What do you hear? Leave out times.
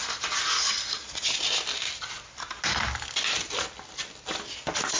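Gloved hands handling a smartphone's unboxed packaging: cardboard box parts and tray tapped and set down on a wooden surface, and plastic wrapping crinkling. Irregular clicks and taps.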